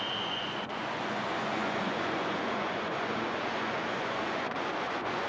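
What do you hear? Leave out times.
Steady road and engine noise heard inside a moving car.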